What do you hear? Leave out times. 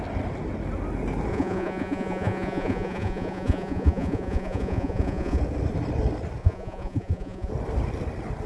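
Wind buffeting a phone's microphone outdoors: a steady low rumble.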